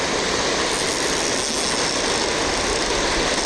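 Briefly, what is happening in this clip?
Steady rushing of the Loire's current running over the shallows, an even noise with no rhythm.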